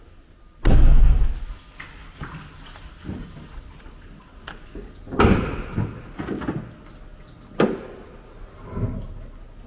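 BMW F15 X5's driver's door shut with a heavy thud about half a second in, then the clunk of the hood's front safety catch being released and the hood raised about five seconds in, followed by a sharp click and a softer knock near the end.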